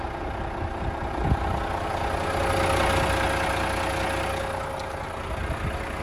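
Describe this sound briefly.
Renault T460 truck's DTI 11 six-cylinder diesel engine idling steadily.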